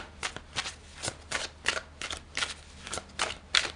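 A tarot deck being shuffled in the hands, cards slipping and slapping against each other in a quick, even rhythm of about three strokes a second.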